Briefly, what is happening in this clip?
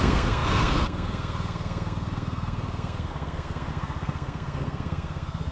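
Motorcycle engine running under wind rush while riding.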